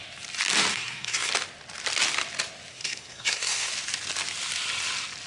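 White packaging crinkling as it is unwrapped by hand from a small battery pack: sharp crackly bursts, the loudest about a second in, then a softer, steadier rustle.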